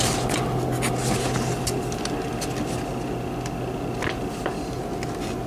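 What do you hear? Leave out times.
A sheet of paper rustling as it is handled, with light pen strokes and small clicks as an item on a handwritten list is ticked off. A faint steady hum sits underneath.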